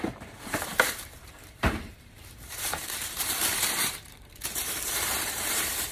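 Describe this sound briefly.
Packing wrapping crinkling and rustling as boots are unwrapped and lifted out of a shoebox, in several long stretches.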